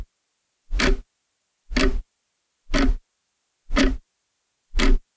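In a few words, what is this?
clock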